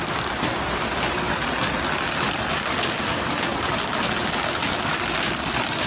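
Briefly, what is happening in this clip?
Automatic square-bottom paper bag making machines running.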